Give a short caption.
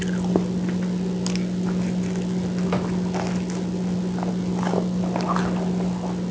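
Close-miked chewing of whole wheat toast spread with peanut butter and coconut oil: soft crunches and sharp wet mouth clicks come at irregular moments.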